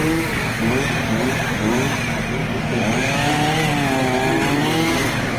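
Chainsaw engine running with its pitch rising and falling as the throttle is worked, between cuts while trimming limbs off a felled pine.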